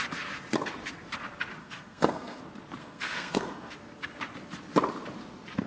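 Tennis rally on a clay court: the ball cracks off the rackets about every second and a half, with the players' quick footsteps on the clay between shots.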